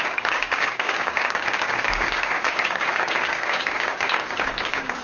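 Applause from a room full of people clapping, dense and steady, beginning to die away at the very end.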